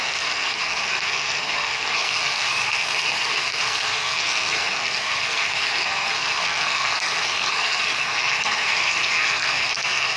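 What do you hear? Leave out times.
Chicken and bamboo shoots sizzling in an aluminium wok on a portable gas stove, a steady hiss.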